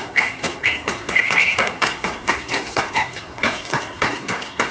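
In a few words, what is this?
whistling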